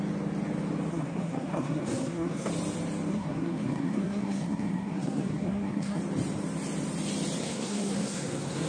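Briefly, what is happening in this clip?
A steady mechanical hum over a layer of hiss.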